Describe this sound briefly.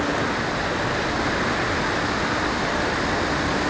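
Onboard sound of an E-Flite Splendor electric RC plane in flight: a loud rush of air over the camera, with the 6S-powered motor and propeller giving a steady hum.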